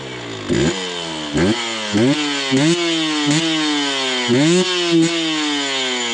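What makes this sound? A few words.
motorcycle engine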